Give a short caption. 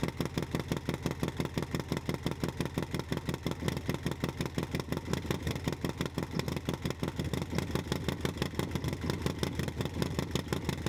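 Harley-Davidson Low Rider S Milwaukee-Eight 114 V-twin, fitted with an S&S 475 cam and a Two Brothers Racing exhaust, idling with a steady, even pulse just after being started. It has a deep, low exhaust note.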